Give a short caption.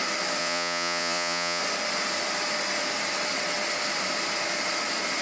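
MAHO CNC universal milling machine running while its rotary table turns: a steady machine whir with a few thin steady tones in it that drop out and come back.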